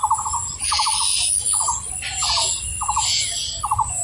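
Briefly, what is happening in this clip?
Birds calling.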